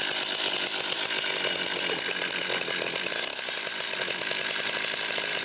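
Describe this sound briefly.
Two-stroke petrol chainsaw running loud at high revs, its pitch dipping and climbing again several times as the throttle is eased off and opened.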